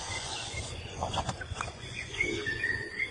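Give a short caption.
Outdoor ambience of birds chirping in short repeated calls over a steady low rumble.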